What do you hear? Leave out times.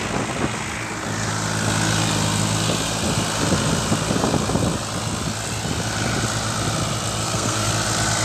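Tractor diesel engine running steadily under a broad rushing noise, with tractors working rotavators through the soil.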